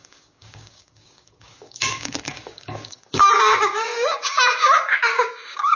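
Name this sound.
child laughing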